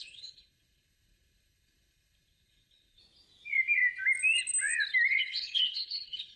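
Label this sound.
bird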